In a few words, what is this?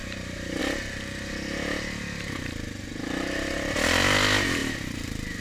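ATV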